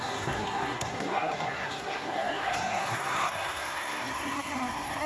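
Basketball being dribbled on a hardwood gym court under steady crowd noise with shouting voices.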